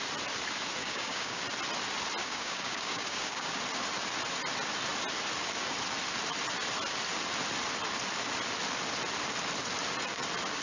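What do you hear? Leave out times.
Heavy rain falling on a patio.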